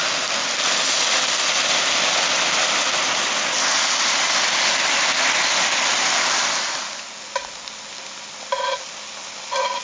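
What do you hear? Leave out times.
A hand grinder is twisted in quick, even strokes, grinding rock salt over the pan.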